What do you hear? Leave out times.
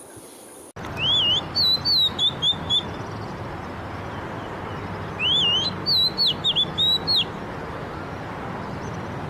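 Oriental magpie-robin singing.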